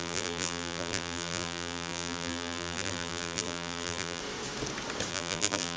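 Steady low hum of greenhouse fan machinery, holding a few low tones, with scattered light clicks and taps over it.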